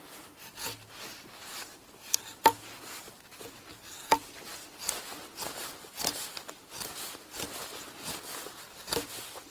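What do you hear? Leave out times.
Knife whittling a thin wooden stick.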